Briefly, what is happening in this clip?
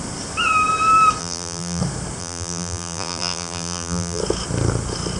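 Domestic cat purring close to the microphone while begging for food.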